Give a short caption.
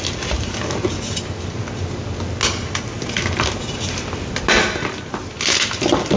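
Blocks of Z Athletic magnesium carbonate gym chalk crushed by hand: an irregular run of dry crunches and crumbling, with a few sharp, loud snaps as chunks break.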